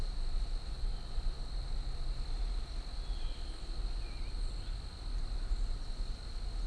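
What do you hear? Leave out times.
Low rumble of wind on the microphone, with a thin, steady high-pitched whine throughout.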